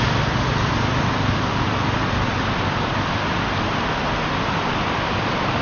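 A vehicle on the move: a steady low engine hum under an even rush of road and wind noise.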